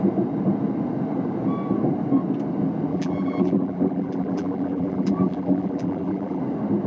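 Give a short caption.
Kintetsu 3220 series electric train running at a steady speed, heard from inside the car: a constant low rumble of wheels and running gear, with scattered light clicks.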